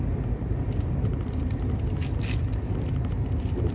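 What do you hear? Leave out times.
Steady low rumble inside a moving Shatabdi Express passenger coach as it runs along the track.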